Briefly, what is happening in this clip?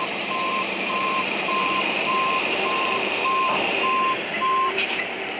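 Heavy truck recovery: a diesel engine running under load with a high turbo whistle.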